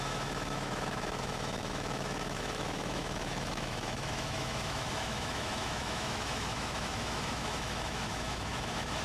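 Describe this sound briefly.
Eurocopter EC130 ECO-Star helicopter in cruise flight, heard from inside the cabin: a loud, steady mix of low main-rotor beat and high turbine whine that holds unchanged throughout.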